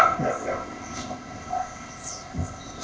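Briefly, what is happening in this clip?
A dog that keeps barking.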